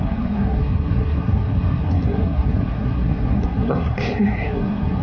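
Near-quiet room with a steady low hum. Steel pliers on a small wire jump ring give a faint click about three and a half seconds in, followed by a brief whisper.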